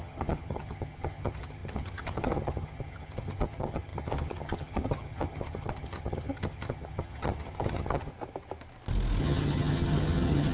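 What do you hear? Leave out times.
Sparse, irregular light clicks and taps from a sound-art installation.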